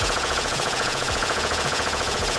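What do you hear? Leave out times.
MGC4 Mk2 airsoft electric gun (AEG) with a 25K high-speed motor firing one continuous full-auto burst: the gearbox cycles shot after shot in a fast, even rattle that does not let up.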